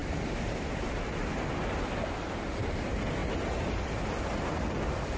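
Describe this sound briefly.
Steady wash of surf from waves on the shore, with a low wind rumble on the microphone.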